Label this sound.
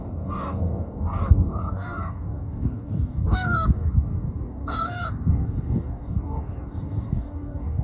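goose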